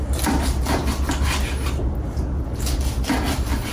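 Long knife sawing through a smoked brisket point and rubbing on the wooden butcher-block board in a few slicing strokes, as the meat is cut into cubes.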